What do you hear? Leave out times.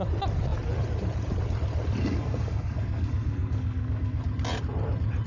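Small utility-vehicle engine idling steadily, a low rumble with an even fast beat.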